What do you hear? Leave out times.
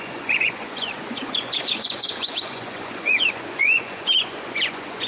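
Songbirds singing in a nature recording.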